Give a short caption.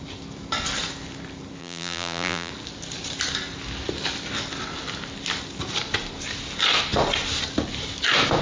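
Kitchen preparation sounds: utensils and dishes knocking and clicking in a busy run that thins out.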